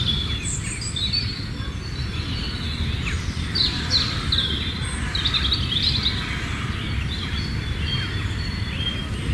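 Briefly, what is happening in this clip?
Several songbirds singing, with frequent chirps and rapid trills overlapping, over a faint steady background hiss.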